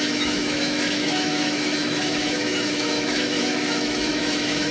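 Gas-fired 1 kg Mill City drum coffee roaster running, a steady hum over an even hiss, with the roast nearing first crack.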